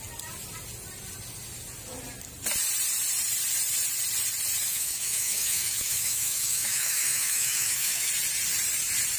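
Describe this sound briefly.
Raw chicken pieces sizzling in hot margarine with sautéed garlic and onion in a pot.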